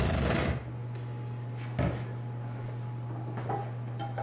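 Kitchen handling noise on a countertop: a rough clatter as a plastic bowl and a pot holder are moved and set down, a single knock about two seconds in, then a few light taps near the end, over a steady low hum.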